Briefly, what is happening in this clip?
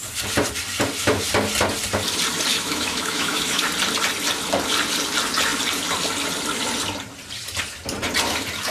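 Rice being washed in a stainless steel sink. A few short rattles and clinks come first.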